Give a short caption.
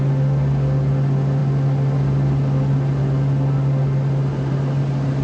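Steady low drone of a de Havilland Canada DHC-6-300 Twin Otter's twin turboprops in cruise, heard inside the cabin, with one strong deep hum.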